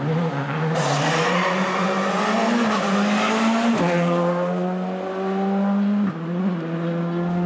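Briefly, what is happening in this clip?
Rally car engine revving hard on a tarmac stage, its revs climbing and dropping again and again as it shifts gear, brakes and accelerates, with tyre squeal.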